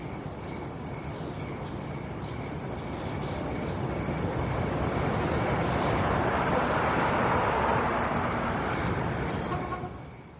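A rushing noise that slowly swells, loudest about three-quarters of the way through, then begins to fade at the end.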